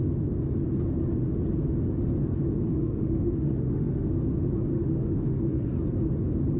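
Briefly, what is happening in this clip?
Boeing 737 MAX 8 cabin noise heard from a window seat: a loud, steady, low drone of the CFM LEAP-1B engines and airflow, unchanging throughout, as in flight.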